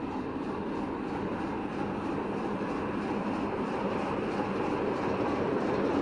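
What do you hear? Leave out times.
Diesel-hydraulic shunting locomotive (CFR class LDH) running and moving along the track.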